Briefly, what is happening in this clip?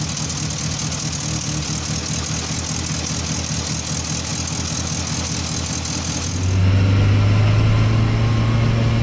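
1954 Morris Minor's engine idling steadily with the bonnet open.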